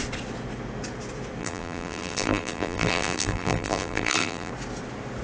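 Scattered light clicks and taps of small hard objects being handled at a desk, with one sharp click about four seconds in.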